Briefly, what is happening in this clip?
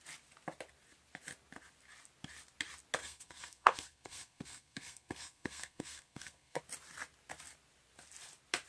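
Two plastic spatulas chopping and scraping a freezing Oreo ice cream mixture on a chilled metal rolled-ice-cream pan.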